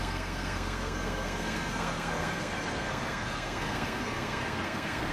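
Large-format flex banner inkjet printer running as its print head carriage moves across the media: a steady machine noise with a faint high whine that rises and then falls once.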